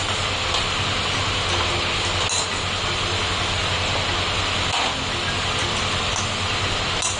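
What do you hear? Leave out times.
Kitchen utensils clinking and tapping now and then as fried gram-flour and chilli fritters are taken out into a bowl, over a steady low hum.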